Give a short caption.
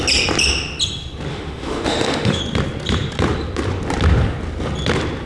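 Squash rally: the ball cracks off rackets and the court walls in an irregular run of sharp impacts, mixed with short high squeaks of court shoes on the wooden floor and the players' footfalls.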